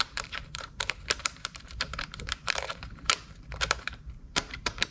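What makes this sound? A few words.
cordless drill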